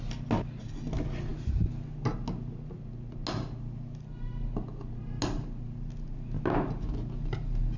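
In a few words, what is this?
flush cutters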